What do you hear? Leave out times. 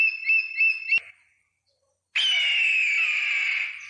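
Eagle calls: a quick chattering run of about fifteen high piping notes, each with a falling hook, cut off abruptly.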